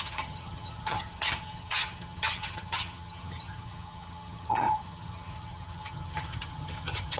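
A steady high insect trill, like a cricket, over a low hum, with irregular knocks and clicks and one louder knock about four and a half seconds in.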